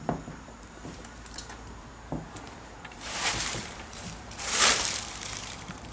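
Footsteps and shuffling on a gritty, debris-strewn floor: a few sharp single steps, then two longer scuffing crunches about three and four and a half seconds in, the second the loudest.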